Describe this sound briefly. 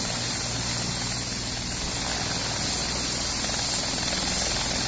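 Bell 427 helicopter's twin turboshaft engines and rotor running on the ground.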